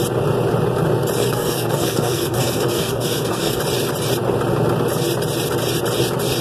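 Drill press running steadily with a sanding drum in its chuck, a piece of a wooden scroll-saw bowl pressed against the spinning drum to sand it.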